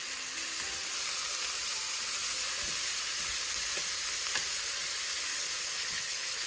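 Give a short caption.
Chicken pieces sizzling steadily in a stainless steel pot as they brown, with frequent light clicks of chopsticks turning them against the pot.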